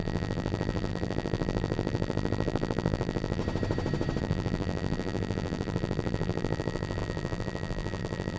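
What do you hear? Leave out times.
Helicopter heard from on board: a rapid, even chop of the rotor blades over a steady high turbine whine.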